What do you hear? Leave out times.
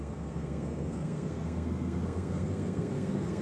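MAZ-105 city bus heard from inside the passenger cabin as it accelerates.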